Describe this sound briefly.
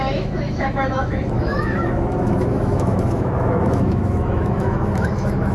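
Outdoor background of indistinct voices over a steady low mechanical hum.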